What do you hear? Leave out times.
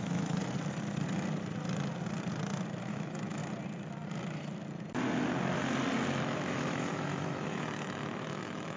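Go-kart engines running hard as a pack of racing karts passes.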